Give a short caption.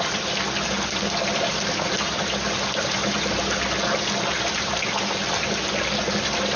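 Steady heavy rain falling, with water trickling and scattered small drops ticking close by, over a faint steady low hum.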